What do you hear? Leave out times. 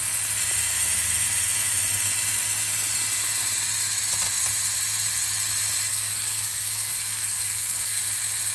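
LEGO Power Functions motor whirring steadily as it turns the Technic gearbox and piston engine, with a few faint plastic clicks.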